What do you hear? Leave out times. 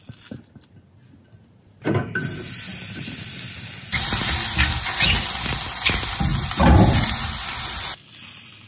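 Food sizzling in a frying pan, heard in several short takes that cut in and out abruptly.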